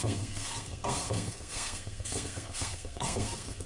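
A spatula stirring and scraping dry paper poha (thin flattened rice flakes) in a non-stick pan, the flakes rustling, with a stroke about once a second. The poha is being dry-roasted on low flame to make it crisp.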